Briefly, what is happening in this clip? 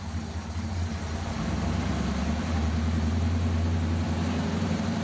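1957 Ford Thunderbird's Y-block V8 running steadily at idle while its carburettor is adjusted by hand.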